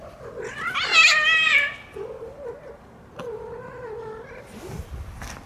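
Cats caterwauling at mating: a loud, wavering scream about a second in, then lower, drawn-out yowls. A short rushing noise comes near the end.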